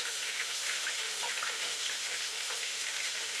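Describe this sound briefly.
Cornmeal-coated okra deep-frying in hot oil in an electric deep fryer.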